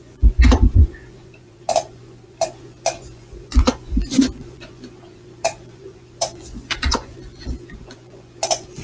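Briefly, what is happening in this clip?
Typing on a computer keyboard.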